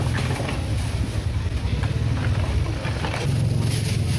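Steady low rumble of motorbike traffic in a market street, with a few short knocks and clicks scattered through it.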